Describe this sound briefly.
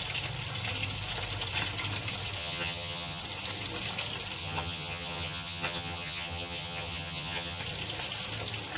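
Anchovy fritters (tortang dilis) sizzling steadily in hot oil in a frying pan.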